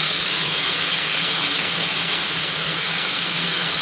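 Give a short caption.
Basler BT-67's twin Pratt & Whitney Canada PT6A-67R turboprop engines idling on the ground: a steady, loud turbine hiss over a low, even hum.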